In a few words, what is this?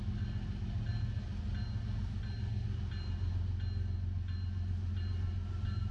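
train horn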